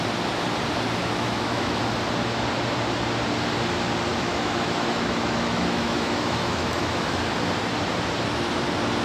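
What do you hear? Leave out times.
Steady rushing hiss with a faint low hum from a metro train standing at the platform, its ventilation and auxiliary equipment running.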